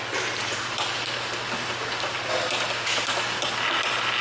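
Table power feed of a 10" x 54" vertical knee mill driving the table along: a steady low hum with irregular light mechanical ticks and clicks.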